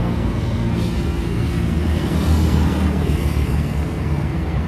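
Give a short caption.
Road traffic.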